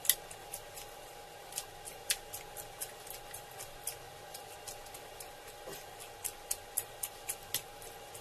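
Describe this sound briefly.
Close-miked eating sounds of rice and curry eaten by hand.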